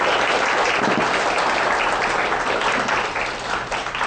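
Audience applauding, a dense patter of many hands clapping that fades toward the end, with a brief low sound about a second in.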